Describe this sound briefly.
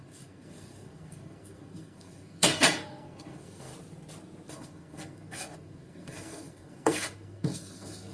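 Metal spoon stirring and scraping a grainy chana dal and sugar-syrup mixture in a metal kadhai, with sharp clanks of the spoon against the pan.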